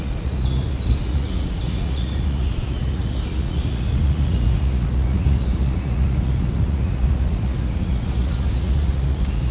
Forest, Biała Wielka, Poland - (339 ORTF) Forest atmosphere
The atmosphere from the forest - afternoon in July.
Recorded with internal mics of Sony PCM D100
powiat częstochowski, województwo śląskie, Polska, July 2018